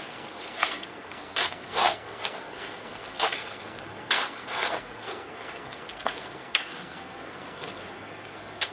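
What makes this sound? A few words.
water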